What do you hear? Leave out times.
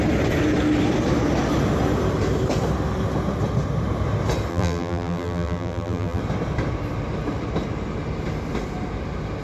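A ScotRail High Speed Train's Mark 3 coaches rolling past close by, the wheels clicking over the rail joints in a clickety-clack.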